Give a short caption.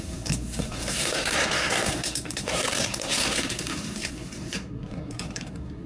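Thin plastic protective sleeve crinkling and rustling as it is slid off a new laptop, with small clicks and taps from handling.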